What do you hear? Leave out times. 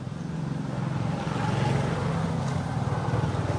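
A motor vehicle passing.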